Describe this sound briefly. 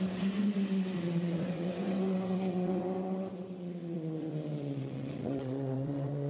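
BMW M3 (E30) hill-climb race car's engine revving hard, its pitch climbing through the gears and dropping back on lift-off again and again. The sound jumps abruptly a few times as shots from different roadside spots are cut together.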